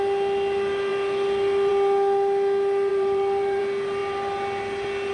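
CNC wood router's spindle running with a steady, unchanging high whine as its bit cuts grooves into a flat board, with a hiss of cutting underneath.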